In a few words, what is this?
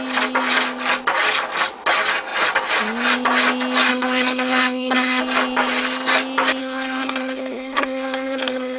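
humming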